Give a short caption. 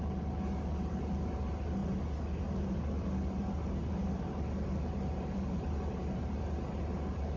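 Orion VII transit bus's Detroit Diesel engine running steadily, heard from inside the passenger cabin: a constant low drone with a faint steady whine above it.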